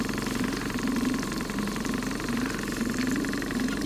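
Boat motor running steadily, an even engine hum with a slight waver in its pitch.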